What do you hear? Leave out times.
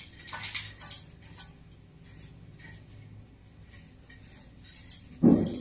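Fish scales being scraped off against the blade of a boti, a fixed curved Bengali fish-cutting blade, in quick rasping strokes.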